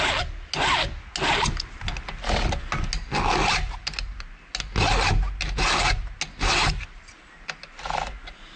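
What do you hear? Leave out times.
Flat file rasping over a Stihl chainsaw chain's depth gauges (rakers) through a depth-gauge guide, filing them down; about twenty short strokes in runs of two to four with brief pauses between.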